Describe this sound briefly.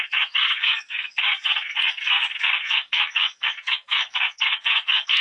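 Yellow-vented bulbuls calling.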